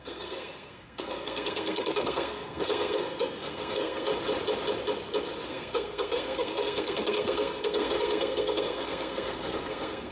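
Rapid automatic gunfire, about ten shots a second, in long bursts that start suddenly a little over half a second in, break briefly twice, and tail off near the end.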